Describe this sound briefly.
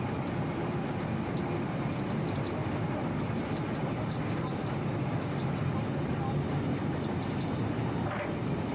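A river car ferry's engine running steadily while under way: a loud, even drone that stays the same level throughout.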